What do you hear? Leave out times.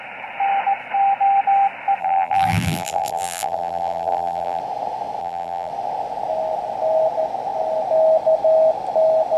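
Morse code (CW) received on the 40-metre band by a SunSDR2 DX software-defined radio and played through a laptop speaker: a single steady tone keyed on and off over receiver hiss.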